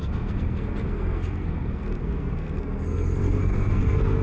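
Vespa GTS300 HPE scooter's single-cylinder engine running steadily under way, under a rush of wind noise. About three seconds in the engine gets louder and a little higher in pitch as the throttle opens.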